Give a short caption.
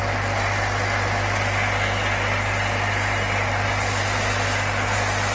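Automatic cartoning machine running, with its tube-feeding bowl and conveyor: a steady low hum over continuous mechanical noise.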